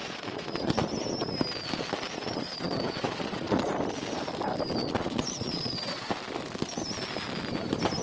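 Consumer fireworks going off: a dense crackle of pops with high whistles that fall in pitch, about one a second, some of them warbling.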